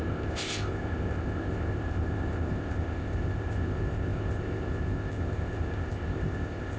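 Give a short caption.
Route bus engine and road noise heard from inside the cabin: a steady low rumble with a faint steady high whine.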